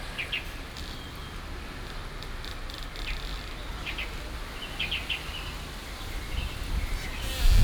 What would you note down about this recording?
Under the big banyan tree, wind and Leaves, Bird, Binaural recordings, Sony PCM D100+ Soundman OKM II